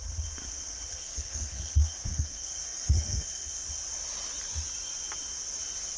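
Steady high-pitched chirring of forest insects, with a few dull low thumps, the loudest about one and a half and two and a half seconds in.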